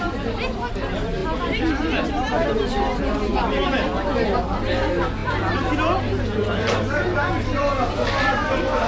Saintes. Indoor market ambience
Indoor market. Short soundwalk around the stalls
Saintes, France, 13 July 2011, 10:24